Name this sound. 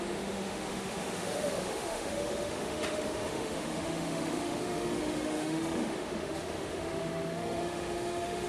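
bus engine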